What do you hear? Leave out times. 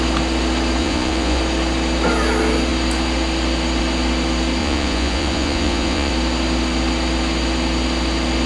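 Large CNC horizontal machining center powered up and idling: a steady machine hum with a few light clicks.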